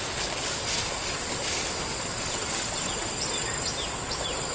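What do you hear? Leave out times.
Tropical forest ambience: insects keep up a steady high-pitched drone throughout.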